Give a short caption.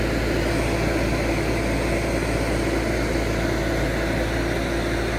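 Mobile crane's diesel engine running at raised speed while it swings and lowers a cut tree section on its hook.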